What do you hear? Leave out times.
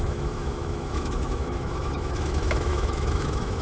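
Yamaha DT125 YPVS single-cylinder two-stroke trail bike engine running at fairly steady revs while riding, with the engine note wavering slightly.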